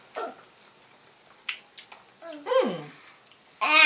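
A person chewing a soft gummy candy, with a few faint wet mouth clicks, then a short hum that falls in pitch about two and a half seconds in, and a voice starting just before the end.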